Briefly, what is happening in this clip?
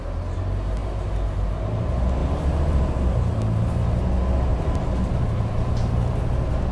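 Scania K310UB bus's rear-mounted five-cylinder diesel engine running, heard from inside the rear of the cabin.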